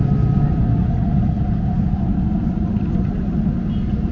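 Street traffic noise: a vehicle engine running steadily close by, under a constant low rumble of traffic.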